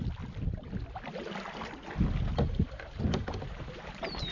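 Kayak paddle working the water, with splashes and a few sharp knocks around the middle, over wind rumbling on the microphone. A short falling chirp near the end.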